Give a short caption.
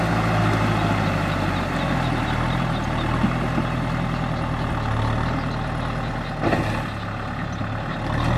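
Tractor engine running hard under load, its pitch rising and falling as it revs, with the sound changing abruptly a few times from one engine to another.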